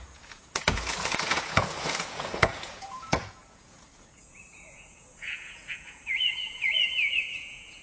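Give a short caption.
A scattered series of sharp knocks and rustling noise over a steady high insect drone.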